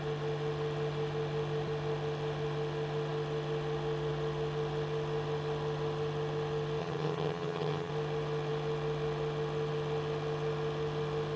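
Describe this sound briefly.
8mm film projector running steadily: a constant motor hum with a higher steady tone above it and a slight even pulsing.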